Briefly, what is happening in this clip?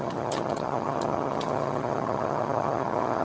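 Steady road and engine noise inside a moving car at highway speed, with a low constant hum.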